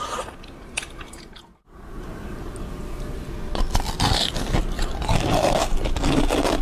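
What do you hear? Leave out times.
Close-miked eating of crystal candy (kohakutou).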